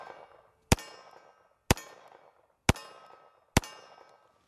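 M1911 pistol in .45 ACP being fired: four shots about a second apart, plus the tail of one fired just before. Each shot is followed by a ring that dies away over about half a second.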